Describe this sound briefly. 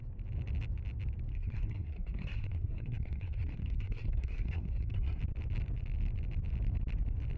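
Steady loud rumble of road and wind noise inside a car driving on a snowy road, heard through a dashcam microphone, with many small clicks and ticks throughout.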